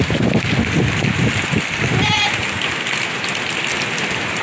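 A goat bleats once, about two seconds in, a short quavering cry over steady heavy rain. Wind gusts buffet the microphone in the first two seconds.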